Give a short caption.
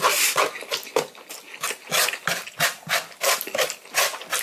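Close-miked eating of instant noodles: rapid wet chewing and mouth clicks.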